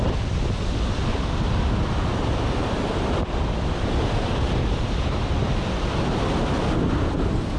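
Strong wind buffeting the microphone over the steady rush of surf breaking on a stormy sea shore.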